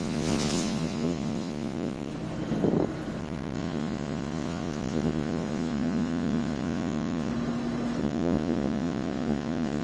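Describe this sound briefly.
MAN 18.240 single-deck bus heard from inside the saloon while under way: its six-cylinder diesel engine pulls with a pitch that rises slowly and steps up higher later on, over road noise and body rattles.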